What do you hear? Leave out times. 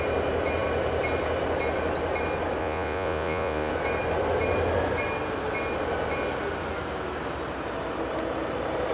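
EMD GP38-2 diesel locomotive, a two-stroke V16, passing close by with a low engine drone.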